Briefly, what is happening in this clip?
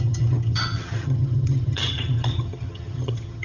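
Cooking oil being poured from a plastic bottle into a metal frying pan.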